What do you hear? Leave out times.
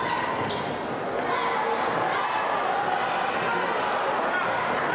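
Basketball game on a hardwood gym court: the ball bouncing on the floor under steady crowd noise and voices echoing through the hall.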